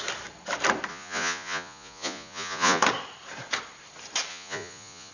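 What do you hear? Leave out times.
Plastic lower radiator shroud of a 2015 Nissan Titan being slid and worked into place by hand: a run of irregular plastic scrapes, rubs and clicks.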